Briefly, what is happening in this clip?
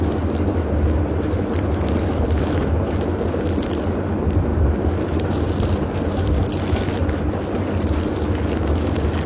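Plastic packaging sleeves and paper sheets crinkling and rustling in the hands, in short irregular bursts, over a steady low hum.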